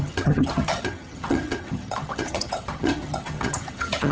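Water from a leaking ceiling dripping into metal pots and a plastic basin on the floor, a string of short clicks and plinks. Containers knock down on the floor about half a second in and again near the end.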